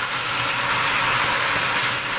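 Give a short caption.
Bok choy sizzling in hot oil with fried garlic in a nonstick pan as it is stirred with a wooden spatula.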